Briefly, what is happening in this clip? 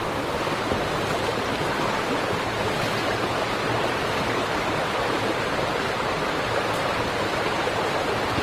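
A woodland stream running: a steady, even rush of flowing water.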